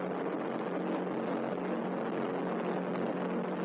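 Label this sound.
mechanical drone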